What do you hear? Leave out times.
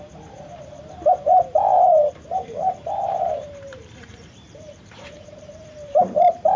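Spotted dove cooing in repeated phrases, each a short run of coos.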